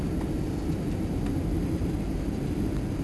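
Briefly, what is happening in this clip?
Steady low rumble of a Boeing 737 airliner heard from inside the passenger cabin: jet engines and rushing airflow as the plane descends on final approach.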